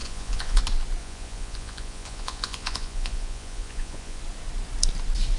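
Keys tapped on a computer keyboard in short irregular runs for about three and a half seconds, then a lone click near the end, over a faint low hum.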